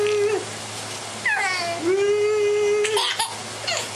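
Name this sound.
baby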